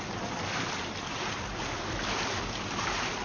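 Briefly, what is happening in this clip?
Wind blowing across the camera microphone, a steady rushing noise that swells and eases in gusts.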